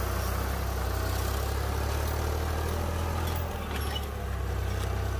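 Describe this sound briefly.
Ford 4610 tractor's 3.3-litre three-cylinder diesel running steadily under load as it pulls a disc plough through the field soil.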